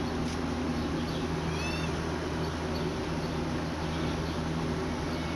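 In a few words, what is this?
cat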